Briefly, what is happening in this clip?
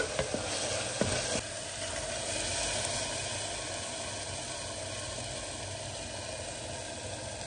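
Food frying in hot oil in a pressure cooker pot.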